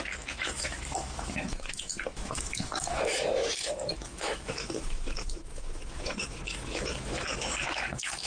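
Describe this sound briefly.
Close-miked chewing and biting of someone eating potato and sausage dry pot with rice, the wet mouth noises going on steadily with a few short pauses.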